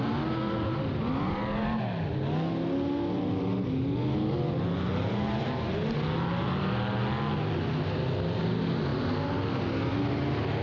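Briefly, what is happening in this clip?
Several demolition derby cars' engines revving up and down at once, a continuous loud mix of overlapping engine notes rising and falling as the cars accelerate and slow around the arena.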